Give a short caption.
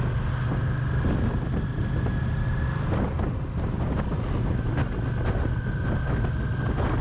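Motorcycle engine running steadily on the move, with wind rushing over the microphone.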